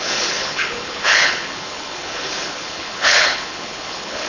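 A woman breathing hard through a set of leg lifts with ankle weights: two sharp exhales about two seconds apart, with quieter inhales between them, out on each lift and in on each lowering.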